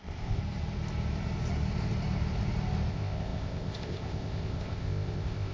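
Toyota Mark II Tourer V's 1JZ-GTE turbocharged inline-six idling steadily at about 1000 rpm, a low, even rumble heard from inside the cabin.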